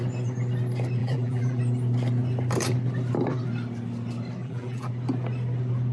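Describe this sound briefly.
Light scratching and tapping of a pen and steel square marking lines across a wooden beam, over a steady low hum.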